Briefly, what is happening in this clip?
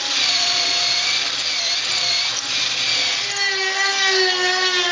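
A high-speed rotary tool and a drill press grinding and drilling out the rivet that holds a bronze guard on a rusty steel knife blade.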